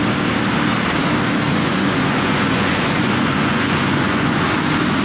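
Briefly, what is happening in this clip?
Caterpillar 637 twin-engine scrapers' diesel engines running hard under load as the scrapers load dirt in the cut, a steady heavy engine note that dips slightly and rises again as the machines pass.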